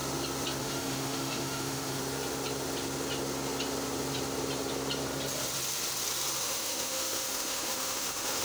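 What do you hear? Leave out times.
Electric posho mill (a hammer mill driven by an electric motor) running steadily while grinding maize into flour.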